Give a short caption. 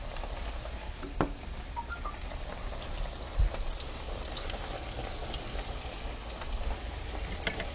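Karakuş dough pastries deep-frying in a pan of hot oil, giving a steady sizzle. A metal spoon clicks sharply against the pan a dozen or so times as hot oil is ladled over the pastries to make them puff up.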